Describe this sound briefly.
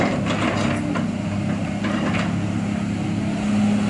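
Kobelco SK200 hydraulic excavator's diesel engine running steadily under load while it digs and lifts mud.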